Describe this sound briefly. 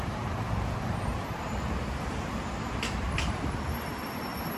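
Road traffic noise.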